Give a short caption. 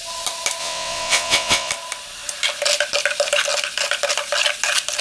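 A plastic spoon stirring a liquid slurry of copper acetate and baking soda in a plastic cup, clicking and scraping against the cup's sides many times over.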